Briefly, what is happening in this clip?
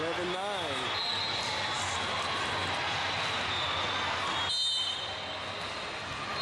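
Volleyball game in a large, echoing sports hall: a constant din of crowd and players from many courts, with voices calling out now and then and a few sharp ball hits.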